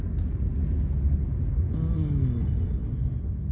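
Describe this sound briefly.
Car driving along a rough, potholed road, heard from inside the cabin: steady engine and tyre rumble with frequent small rattles and knocks as the car goes over the broken surface.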